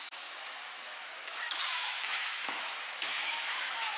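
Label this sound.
hockey game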